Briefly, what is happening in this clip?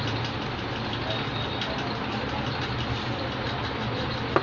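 Steady low mechanical hum with a hiss, engine-like and unchanging.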